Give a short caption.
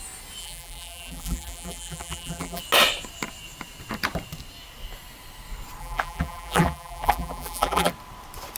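Handling noise: scattered knocks and clicks as the camera is moved about and cables and connectors are handled.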